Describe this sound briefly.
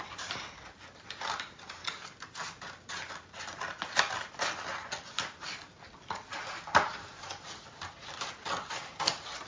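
Scissors snipping through stiff paper in an uneven run of cuts, with the paper rustling as it is turned. A few snips stand out sharper than the rest.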